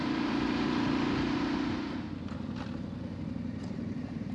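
Yamaha Ténéré 700 World Raid's parallel-twin engine running at road speed with wind and road noise, then about two seconds in the throttle closes and the engine drops to a lower, quieter note as the bike slows down.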